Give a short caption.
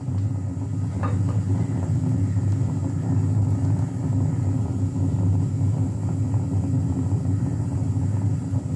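Steady low hum from the stove heating a paratha on a tawa, with a few sharp clicks.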